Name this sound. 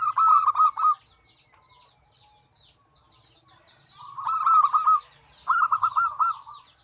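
zebra dove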